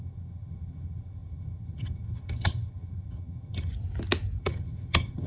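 Tarot cards being handled: cards pulled from the decks and laid down on a cloth, with a few sharp card snaps and rustles in the second half, over a steady low hum.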